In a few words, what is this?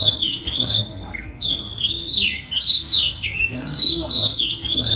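background track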